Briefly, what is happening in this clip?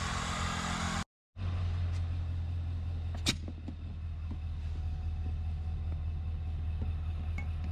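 Electric air pump running off a pickup truck, with the truck's engine idling, inflating an inflatable kayak through its hose.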